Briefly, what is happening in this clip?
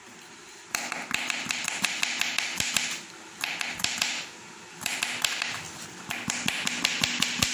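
Kitchen knife rapidly chopping garlic cloves on a chopping board.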